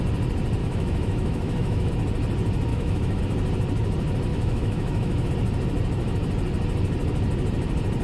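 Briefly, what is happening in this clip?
Helicopter in flight heard from inside the cabin: a steady rotor and turbine drone with a thin, steady whine over it.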